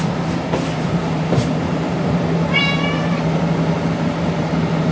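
A house cat meows once, a short call about three seconds in: the lonely cry of a cat calling for its owners. A few soft taps come before it, over a steady low hum.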